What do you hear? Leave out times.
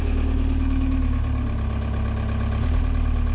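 Forklift running while it handles a pallet: a steady low drone with a mid-pitched hum that shifts up and down in pitch as it works, heard from inside its cab.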